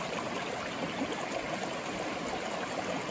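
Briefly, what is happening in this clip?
Shallow, rocky creek running over stones: a steady rush of flowing water with a trickle and splash through the small riffle.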